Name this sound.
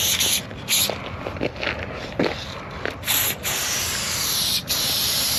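spray paint can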